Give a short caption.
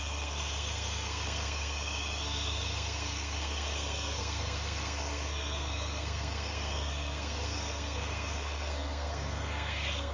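Broom-handle rounding machine running with a steady motor hum.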